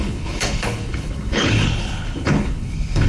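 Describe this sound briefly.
Sheet-metal panels and the copper evaporator coil of an air handler being handled during disassembly: scattered clanks, taps and short scrapes of metal.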